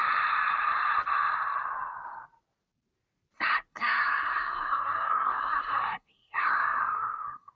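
A person making three long, breathy, drawn-out vocal sounds without words. The first lasts about two and a half seconds, a second of similar length follows after a pause, and a shorter one comes near the end. Heard over a video-call connection.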